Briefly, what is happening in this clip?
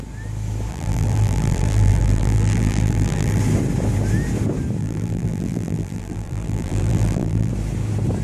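A fishing boat's engine running steadily under way, with wind buffeting the phone's microphone and water rushing along the hull.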